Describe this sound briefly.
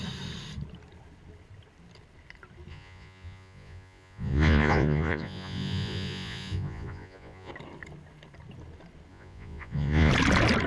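Scuba diver breathing through a regulator underwater.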